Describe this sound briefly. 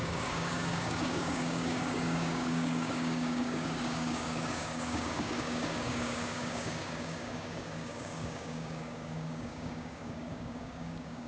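Class 170 Turbostar diesel multiple unit passing, its diesel engines running with a steady low hum over the rumble of wheels on rail.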